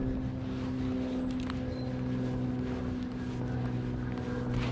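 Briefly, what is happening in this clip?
A steady motor hum made of several held tones, with a few sharp clicks.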